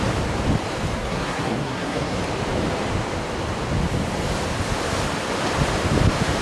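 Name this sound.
ocean waves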